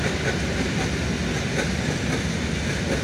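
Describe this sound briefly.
Diesel shunting locomotive's engine running as it hauls a long train of hopper wagons past.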